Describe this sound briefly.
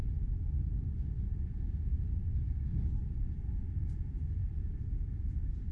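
Steady low rumble of a moving train, with faint light clicks now and then.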